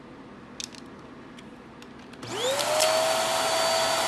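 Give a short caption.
HART vacuum cleaner running on carpet.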